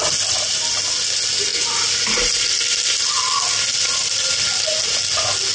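Chopped onions sizzling in hot coconut oil in an aluminium pressure cooker, a steady frying hiss with a couple of faint clicks.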